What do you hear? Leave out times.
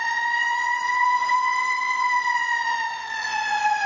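A siren sounding one long wail.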